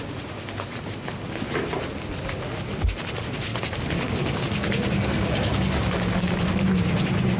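Rustling and rubbing of a shirt sleeve as the arm is pulled and stretched during a massage, with faint crackling ticks. There is a single dull thump about three seconds in, and a steady low hum sets in about halfway through.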